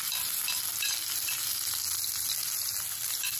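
Chopped capsicum and tomato sizzling as they go into hot oil with onions and green chillies in an aluminium kadhai. A metal spoon scraping them off a plate makes a number of sharp clicks.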